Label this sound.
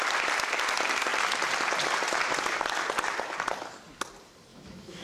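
audience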